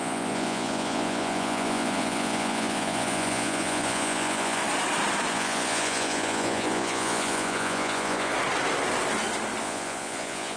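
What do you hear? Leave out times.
Scania R580 truck's V8 diesel pulling a lowboy trailer loaded with an excavator, engine and tyre noise swelling loud as the rig passes close.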